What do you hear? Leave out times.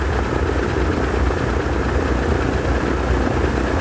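Consolidated PBY Catalina's two Pratt & Whitney R-1830 Twin Wasp radial engines running steadily in a ground engine run, both propellers turning.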